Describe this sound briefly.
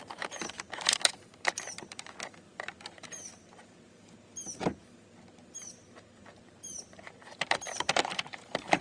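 Hands working a kayak fish finder's plastic mount and cables: irregular plastic clicks, knocks and rubbing.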